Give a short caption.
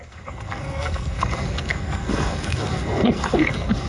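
Several pigs munching and crunching a raw pumpkin, with wet chewing and snuffling and a few short grunts.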